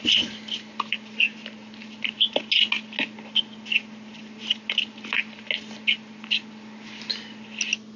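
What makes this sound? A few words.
clicks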